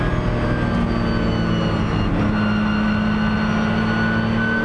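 2008 Porsche 911 GT3 Cup's flat-six race engine running hard, heard from inside the stripped cabin. Its pitch dips slightly at first, then climbs steadily through the second half as the car accelerates.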